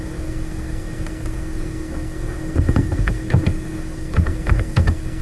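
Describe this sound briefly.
Keystrokes on a computer keyboard, typed in short irregular bursts with pauses between, over a steady low hum.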